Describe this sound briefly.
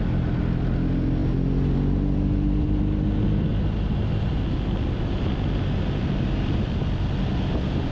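Motorcycle engine running under way, over a steady low rush of wind on the microphone.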